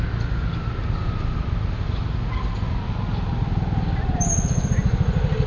一品公園, Hsinchu City - Birds call
in the park, Birds call, Binaural recordings, Sony PCM D100+ Soundman OKM II
East District, Hsinchu City, Taiwan, 21 September 2017